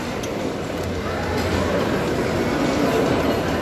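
Steady background hubbub of a busy indoor space, with indistinct distant voices and a faint low hum, and no close sounds standing out.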